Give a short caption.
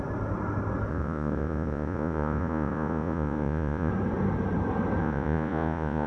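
Distant engine noise heard in the woods: a steady low rumble with a faint whine that slowly falls in pitch, growing a little louder.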